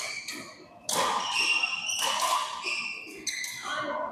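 Badminton rally: several sharp racket strikes on the shuttlecock, the loudest about a second in and near the end, with high squeaks of shoes on the court between them, echoing in a large hall.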